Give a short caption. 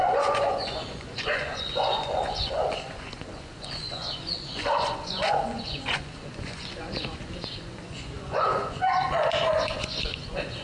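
Dogs barking now and then from a dog shelter's kennels, mixed with distant, indistinct conversation.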